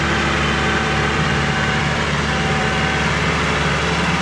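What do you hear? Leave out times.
Kubota RT140 single-cylinder diesel engine running steadily, pulling a plow.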